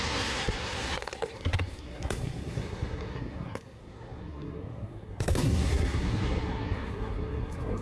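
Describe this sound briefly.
Aerial fireworks shells bursting in a finale: about a dozen sharp bangs at uneven intervals, with a crackling hiss between them.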